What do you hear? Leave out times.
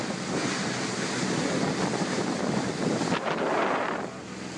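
Wind buffeting the microphone over the rush of sea water around a boat, with a faint steady low hum underneath.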